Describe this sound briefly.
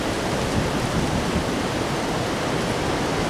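Windstorm wind blowing through bare treetops, a steady rushing noise.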